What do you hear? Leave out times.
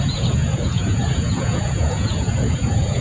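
Outdoor pond-side ambience: a steady high insect drone over a low rumble.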